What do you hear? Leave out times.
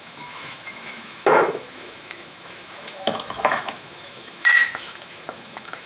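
Small glass bowls knocking against a glass mixing bowl, with wooden and metal spoons scraping and tapping as liquids and spices are added: scattered light clicks and knocks.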